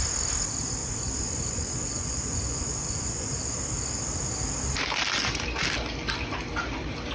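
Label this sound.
plastic packet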